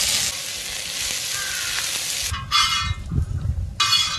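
Chopped onions sizzling as they hit hot oil in a large metal pan, loudest at first and then settling to a quieter frying hiss. After about two and a half seconds, a metal spatula scrapes across the pan in two short strokes.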